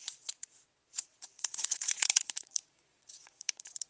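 Trading-card pack wrapper being handled and torn open: scattered crinkles, a dense run of crackling and tearing about one and a half seconds in, then a few more crinkles near the end.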